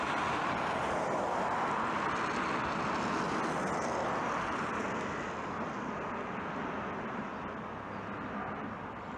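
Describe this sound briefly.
Dassault Falcon 2000S business jet on landing approach with its gear down, the noise of its two Pratt & Whitney Canada PW308C turbofans passing overhead.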